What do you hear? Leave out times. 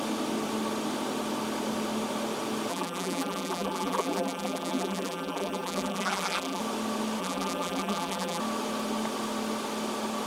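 Steady cabin hum of a Boeing 777-300's jet engines idling as the airliner taxis, heard from a window seat.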